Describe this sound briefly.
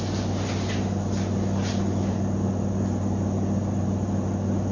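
Steady low hum with room tone.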